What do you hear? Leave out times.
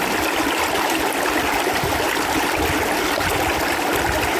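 Shallow river running over rocks and small rapids: a steady rush of flowing water.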